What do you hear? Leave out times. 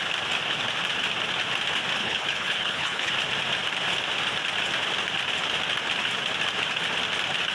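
Many power looms running together in a weaving shed: a loud, steady, dense mechanical clatter with no let-up.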